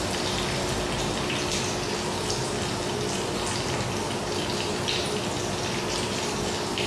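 Food frying in oil in a pan: a steady sizzle with scattered small pops and crackles.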